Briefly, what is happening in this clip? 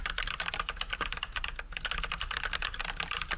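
Steady typing on a mechanical keyboard with unlubed Everglide Red 67g linear switches fitted with switch films, under white PBT keycaps on an Archon AK87 tenkeyless board: a dense, continuous run of key clacks.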